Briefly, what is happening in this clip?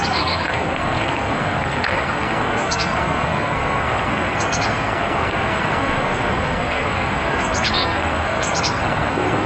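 Steady hiss of outdoor pond ambience picked up by a trail camera's microphone, with a thin constant high tone. Scattered short, faint high chirps come and go throughout, and there are a few brief soft clicks.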